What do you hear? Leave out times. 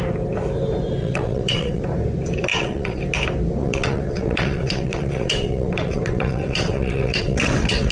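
Metal spoon stirring milky coffee in a ceramic cup, clinking against the cup's sides in many quick, irregular ticks.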